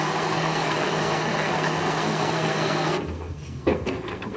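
Steady hum of an idling motor vehicle over a noisy background, cutting off suddenly about three seconds in. After that, a couple of footsteps knock on the wooden planks of a footbridge.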